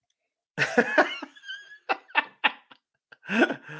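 A man coughs sharply about a second in, after a sip of whiskey, then breaks into a few short, breathy bursts of laughter.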